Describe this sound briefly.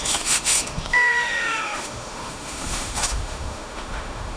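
A cat meowing.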